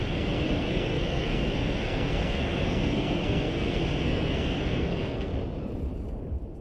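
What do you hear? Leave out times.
Loud, steady wind rushing over the microphone of a selfie-stick camera on a tandem paraglider in flight.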